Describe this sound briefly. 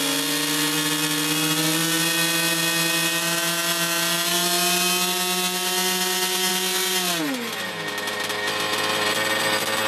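CMB two-stroke model engine running at high revs on a test bench, its pitch creeping slowly upward.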